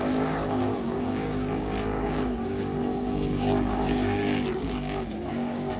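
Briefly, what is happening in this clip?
Offshore racing powerboat engines running at high speed, several engine tones rising and falling in pitch as the boats pass.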